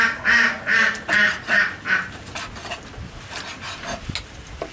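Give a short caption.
Knife knocking and cutting on a wooden chopping block through boiled cow intestines, with scattered sharp knocks.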